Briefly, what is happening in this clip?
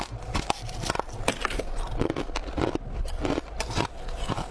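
A person biting and chewing hard ice and freezer frost.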